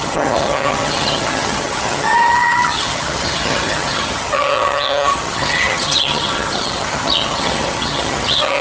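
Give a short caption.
Small birds chirping, short high chirps scattered throughout.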